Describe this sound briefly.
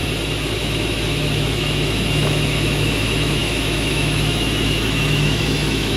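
Woodworking machinery running steadily, a hum with a steady high whine.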